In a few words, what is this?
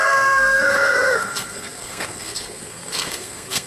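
rooster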